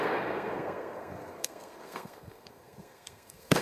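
A 2-gram flash-powder firecracker (Original Fireworks 0.8 Flash Nitraat) goes off with a single sharp bang near the end, its report echoing long through the surrounding woods. The opening second or so is the fading echo of the previous bang.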